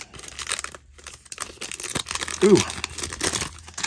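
Trading-card pack wrapper being torn open and crinkled by hand, in a run of crackling rips.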